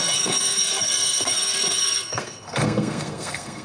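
Electric doorbell ringing with a steady high tone that stops about two seconds in, followed near the end by the door being opened.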